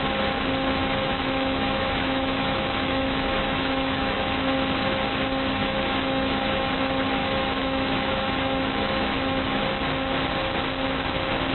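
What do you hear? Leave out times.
Steady hiss with several constant electrical hum tones, one pulsing in an even beat, picked up on the audio channel of an analog FPV video link. None of it changes as the plane banks.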